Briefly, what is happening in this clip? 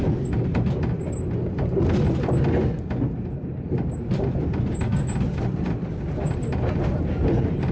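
Passenger train running at speed, heard from inside the carriage: a steady rumble of wheels on the track with scattered knocks.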